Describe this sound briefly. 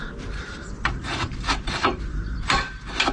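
Sharp clicks and clacks, about half a dozen at irregular intervals, as the freshly oiled flaps and linkage of an old Accord potato planter are worked by hand to free them up after being stiff.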